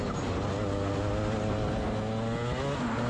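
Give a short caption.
Rotax 125 Max single-cylinder two-stroke kart engine at full throttle on a flying lap: the pitch climbs on each straight and drops sharply into each corner, several times over, as the driver lifts and gets back on the power.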